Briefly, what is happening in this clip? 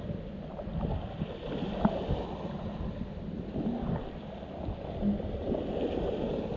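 Shallow seawater sloshing and lapping around rocks close to the microphone, with wind rumbling on the mic.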